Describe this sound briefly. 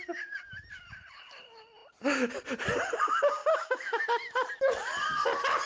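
Laughter.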